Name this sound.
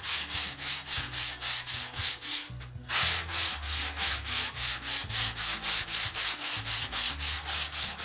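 sandpaper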